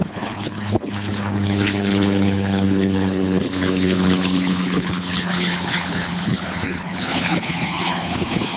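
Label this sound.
propeller plane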